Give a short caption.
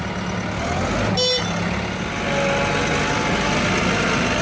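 A short beep.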